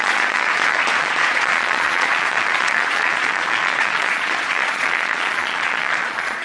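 A large audience applauding, the many claps blending into a steady patter that begins to die away near the end.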